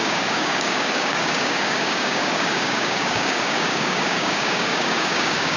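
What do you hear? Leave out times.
Steady, even hiss of outdoor background noise.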